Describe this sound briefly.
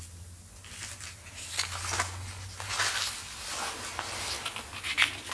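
Paper rustling as the sheets of a spiral-bound manuscript are leafed through and handled, with scattered soft shuffling as the reader gets up from an armchair, over a low steady hum.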